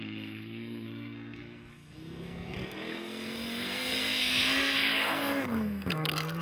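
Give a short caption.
Mitsubishi Lancer Evolution rally cars' turbocharged four-cylinder engines at full throttle. One car holds high revs and fades away.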